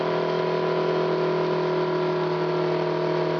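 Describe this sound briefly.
A heavy diesel engine running steadily.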